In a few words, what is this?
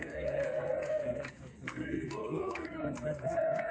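crowd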